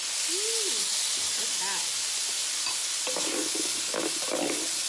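Diced, part-boiled potatoes hitting hot oil in an electric skillet, sizzling and frying steadily. In the second half a wooden spoon scrapes and knocks against the pan as the potatoes are stirred in.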